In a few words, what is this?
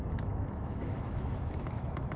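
camera handling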